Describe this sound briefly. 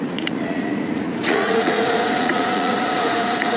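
Small cordless electric screwdriver driving self-tapping screws into a plastic window frame.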